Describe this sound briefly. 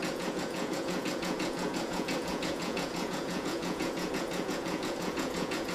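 Brother Innovis V5LE embroidery machine stitching a bean stitch through vinyl on stabilizer, its needle running at a steady rapid rate while the hoop moves.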